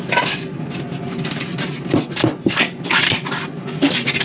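Broom sweeping debris across a hard floor: short brushy strokes of the bristles, with a few sharp knocks and clatters a couple of seconds in.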